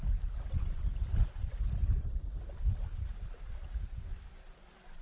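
Wind buffeting the microphone, an uneven low rumble in gusts that eases briefly near the end.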